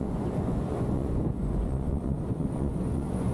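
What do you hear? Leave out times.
A car driving on the road: a steady low road and engine rumble with wind on the microphone, and a faint thin high whine that drifts slightly up and down in pitch.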